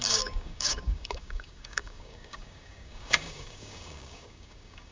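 Scattered light clicks and knocks from a fishing rod and spinning reel being handled in a kayak, with two short hissing sounds in the first second.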